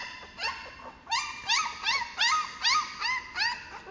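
Seventeen-day-old Border Collie puppies whimpering: a run of short, high-pitched squeals, each rising and falling, about two or three a second.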